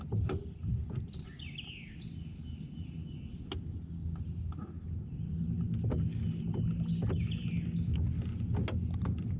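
Small fishing boat on still water: scattered knocks and bumps against the hull, a couple of short falling bird chirps, and a steady high thin whine. From about halfway a low steady hum comes in and stays.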